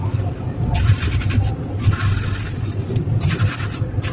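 Dry breadcrumbs rustling and scratching in three short passes as they are scooped and pressed over a battered eggplant on a plate. The sound is faint, over a low steady hum.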